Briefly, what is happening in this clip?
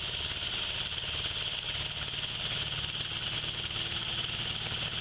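Hammer mill driven by a small petrol engine, running steadily while grain is fed in: a steady high hiss from the grinding chamber over the engine's low drone.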